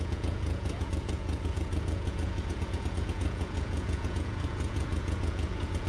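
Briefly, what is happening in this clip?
Case 1816C skid steer's gasoline engine running steadily with a fast, even beat, freshly started on booster cables.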